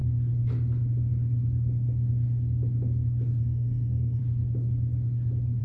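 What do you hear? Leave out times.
A steady low hum throughout.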